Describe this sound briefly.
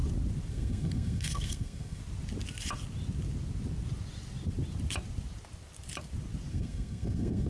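Kitchen knife chopping an onion on a wooden cutting board.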